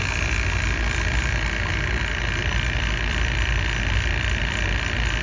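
Refrigeration vacuum pump running steadily, evacuating a repaired refrigeration system, which is pulling down through about 1,600 microns.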